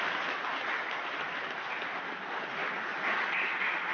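Audience applauding: steady, dense clapping with no pause.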